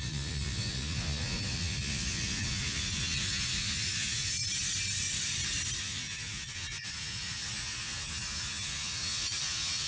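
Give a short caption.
Freight cars, covered hoppers and an autorack, rolling past: steel wheels on the rails make a steady hiss with a few faint clicks.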